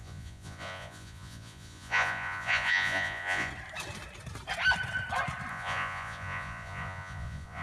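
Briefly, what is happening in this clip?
A dog barking and yelping excitedly.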